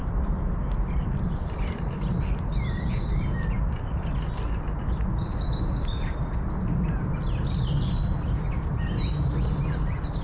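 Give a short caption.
Small wild birds chirping and calling, in many short separate calls scattered throughout, over a steady low outdoor rumble.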